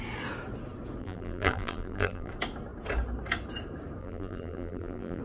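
A Harbor Breeze ceiling fan's pull chain being tugged: a quick run of sharp metallic clicks and rattles from the chain and its speed switch. The clicks fall between about one and a half and three and a half seconds in.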